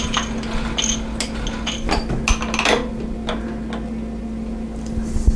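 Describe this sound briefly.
Small metal parts clicking and clinking as a dial test indicator and its holder are fitted to a milling machine spindle and adjusted.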